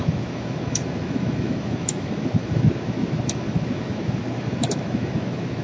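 Five or six faint, sharp clicks spaced a second or so apart, over low steady room hiss: a computer mouse clicking.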